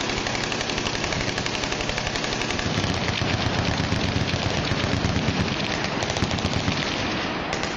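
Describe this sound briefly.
Loud machine gun fire.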